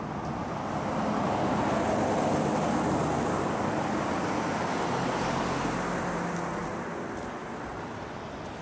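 A car passing by, its noise swelling to a peak about one and a half to two and a half seconds in and fading away by about six and a half seconds in.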